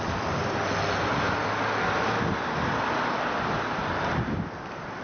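City street noise of passing traffic, with wind buffeting the camcorder's microphone as a dense, steady rush. The sound changes abruptly about four and a half seconds in.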